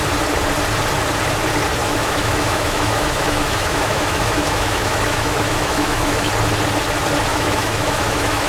Deguliai, Lithuania, in broken pipe
Some broken pipe under the road. small mics inside.
Utenos apskritis, Lietuva, July 2022